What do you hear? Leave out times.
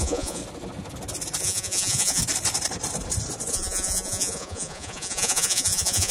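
Automatic tunnel car wash heard from inside the car: soft-cloth brushes and hanging cloth strips slapping and scrubbing over the windshield and roof amid water spray. It comes as a fast, dense patter with a low rumble, loudest in two spells.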